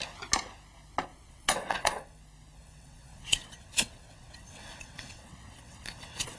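About eight faint, sharp clicks and small knocks, unevenly spaced, over a quiet room: small objects being handled.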